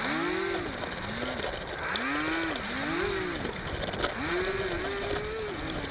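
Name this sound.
RC plane motor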